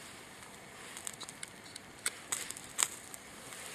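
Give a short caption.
Small wood fire crackling, with irregular sharp pops over a faint steady hiss.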